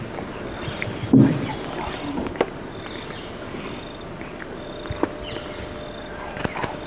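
A single loud thump about a second in, followed by a few sharp clicks.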